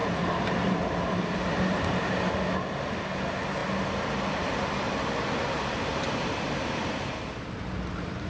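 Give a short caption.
Düwag GTW-D8 articulated tram running on street track: wheels rolling on the rails with a broad hiss.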